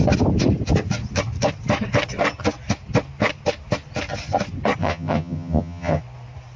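Wooden pestle pounding dried chilies and garlic in a tall wooden mortar, dull knocks about three to four a second, stopping about five and a half seconds in.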